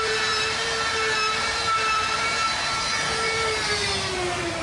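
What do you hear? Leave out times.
Electric die grinder with a burr bit carving and smoothing the inside curves of an ice sculpture.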